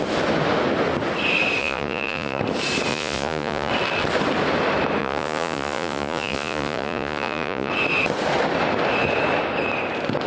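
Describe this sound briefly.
Many fireworks going off at once all around: a continuous din of firecracker bangs and rocket bursts, with short high whistles now and then.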